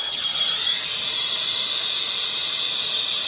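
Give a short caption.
Plumber's hand torch burning, a steady hiss with a thin high whistle, its colour slowly shifting as the flame is moved over a half-inch copper sweat joint being heated for soldering.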